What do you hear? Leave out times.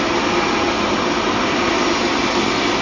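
Boeing 777 jet engines running at taxi power as the airliner taxis past, a steady even rush of jet noise with a low hum.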